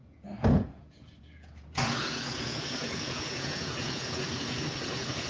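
A sharp knock about half a second in, then the starter suddenly cranks the swapped-in GM LS1 V8 at a steady, even pace. The engine sounds odd because the spark plugs are out, so it turns without compression or firing while it builds oil pressure.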